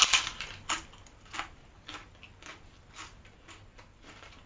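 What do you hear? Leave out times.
Prawn crackers (kerupuk udang) crunching as they are bitten and chewed.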